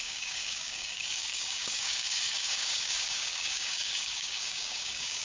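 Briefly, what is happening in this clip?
Pieces of fish frying in hot oil in a pan over a wood fire, a steady sizzle.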